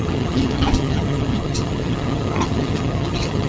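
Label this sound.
clicks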